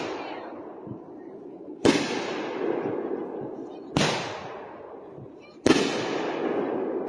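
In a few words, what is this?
fireworks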